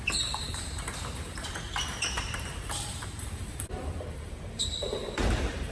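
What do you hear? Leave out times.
Table tennis rallies: the ball clicking sharply off the rackets and table in quick exchanges, echoing in a large hall.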